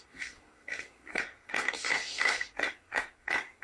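Hand-held herb grinder twisted back and forth, its teeth shredding a cannabis bud in a quick run of short crunching clicks, about four a second.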